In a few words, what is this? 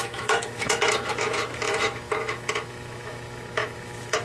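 gum machine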